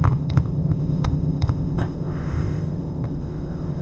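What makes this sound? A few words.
engine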